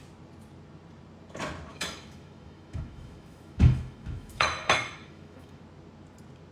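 Dishes clattering in a kitchen: a plate taken down from a cabinet and set down, heard as a few clinks and knocks. The loudest is a dull thump about four seconds in, followed by two ringing clinks.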